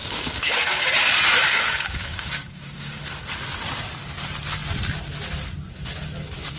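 Live clams tipped from a plastic bag into a steel basin of water, with shells clattering and water splashing. The loudest rush comes about half a second in and lasts a second and a half. Softer handling sounds follow over a steady low hum.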